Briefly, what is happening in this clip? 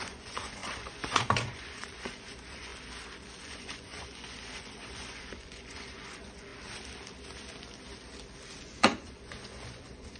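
Bubble wrap and plastic packaging crinkling and rustling as a parcel is cut open with scissors and unwrapped, with scattered snips, tears and sharp clicks.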